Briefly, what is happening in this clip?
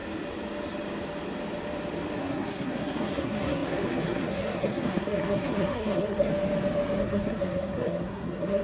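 SJ X2000 electric train accelerating away past the platform: wheels running on the rails under the whine of its traction inverters, growing louder as it gathers speed. The loudest part.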